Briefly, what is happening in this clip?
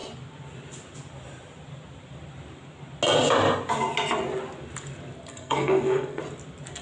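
Cookware clatter from a nonstick pan of steamed cauliflower florets in water.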